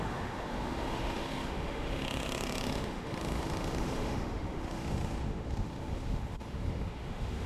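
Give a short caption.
Street traffic.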